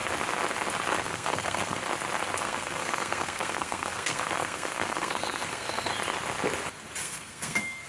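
Wood fire crackling densely in the brick firebox of a wood-fired kiln. It thins and drops away about six and a half seconds in.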